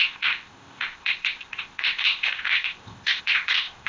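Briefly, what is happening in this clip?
Hands massaging a bare forearm: skin rubbing on skin in quick, crisp strokes, coming in runs with short pauses between.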